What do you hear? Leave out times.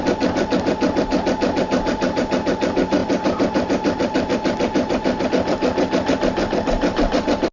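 Brother SE600 embroidery machine stitching out a design.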